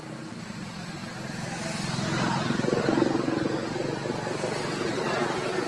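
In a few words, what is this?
vehicle engine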